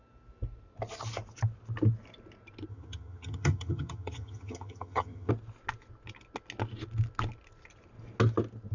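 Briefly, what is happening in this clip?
A sealed trading-card box being cut open with a utility knife and handled by gloved hands: an irregular run of sharp clicks, taps and scrapes.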